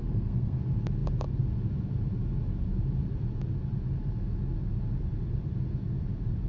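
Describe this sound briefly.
Steady low rumble of the engines and airflow heard inside the cabin of a Boeing 787-9 in its climb after takeoff.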